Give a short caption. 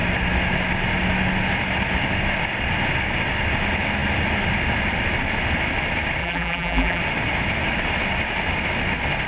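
1964 Chevrolet C-10 pickup driving at a steady cruising speed, its engine and tyre noise heard through heavy, steady wind rush over a camera mounted on the outside of the cab.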